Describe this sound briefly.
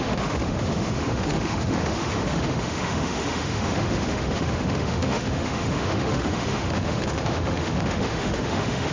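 Sikorsky CH-53 heavy-lift helicopter hovering low overhead: its turbines and rotor wash make a loud, steady rush.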